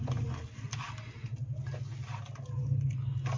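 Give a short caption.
A hand squishing and mixing raw beef chunks with spices in a steel bowl: irregular wet squelches and small clicks, over a steady low drone.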